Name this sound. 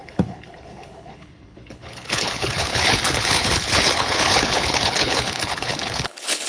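cooking pan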